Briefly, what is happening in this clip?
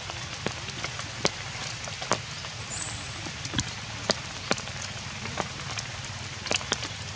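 Steady rain falling on leaves and grass.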